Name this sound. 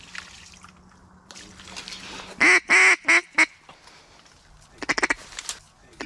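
duck, shotgun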